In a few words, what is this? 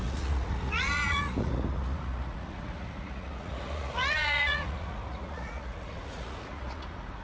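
cat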